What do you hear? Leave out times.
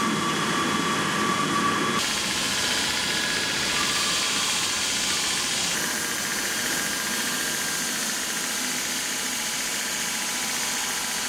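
Steady roar of a gas forge burner running, with abrupt shifts in tone several times.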